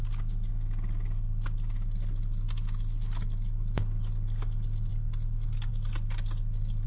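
Scattered clicks of a computer keyboard and mouse, two of them sharper, about three and a half seconds in and near the end, over a steady low electrical hum.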